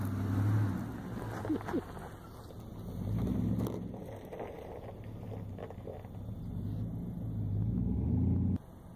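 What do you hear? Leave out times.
Chevrolet Z71 pickup truck driving off across grass.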